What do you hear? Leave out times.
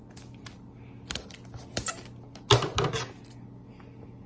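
Clear sticky tape being pulled, peeled and torn by hand, with paper handled alongside: scattered sharp clicks and short crackles, and a few louder knocks against the table.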